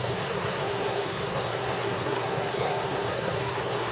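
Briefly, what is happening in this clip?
Heavy rain falling steadily, an even rushing hiss.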